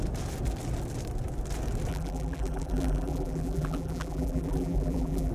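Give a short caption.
Strong winds of a nearby tornado rushing and buffeting with a steady low rumble, with scattered ticks of blown dirt and debris striking.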